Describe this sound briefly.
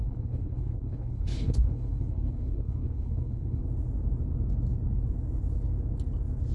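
Steady low rumble of a car on the move, heard from inside the cabin.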